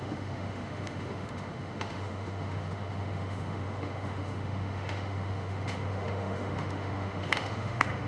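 Tennis ball bounced three times on a hard court, about half a second apart, before a serve, over a steady low background hum.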